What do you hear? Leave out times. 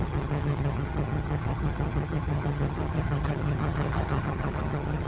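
Small fishing boat's engine idling steadily, with a rapid, even low pulse.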